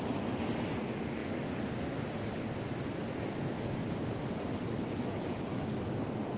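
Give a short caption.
Rushing mountain river tumbling over rocky rapids: a steady, even roar of water with no breaks.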